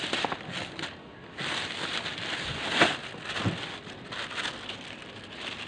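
Rustling, crinkling handling noise while the phone is carried at a walk, with a sharper knock about two and a half seconds in.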